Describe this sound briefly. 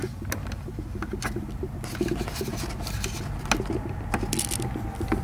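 Footsteps and handling noise in a cluttered room.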